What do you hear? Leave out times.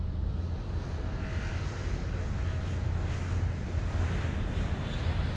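Aircraft engine noise.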